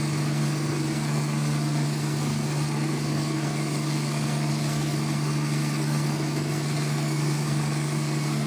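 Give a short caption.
Ostad Gold rice huller, driven by an electric motor, running steadily while dehusking paddy fed from its hopper: a constant mechanical hum over a continuous hiss.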